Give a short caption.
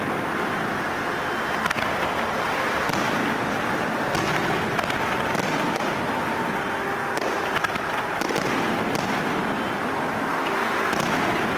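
Aerial firework shells launching and bursting in quick succession, with many sharp reports over a continuous dense noise.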